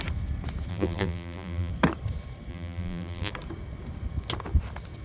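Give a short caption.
Irregular light clicks and knocks of the plastic housing parts of a disassembled DD15 centrifugal crankcase breather being handled and set down, about a dozen in all, over a low steady background rumble.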